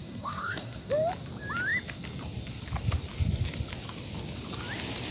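Dusky-legged guans pecking corn kernels from the grass: many sharp beak clicks, with a few dull low thumps about three seconds in. Several short, rising whistled calls come in the first two seconds.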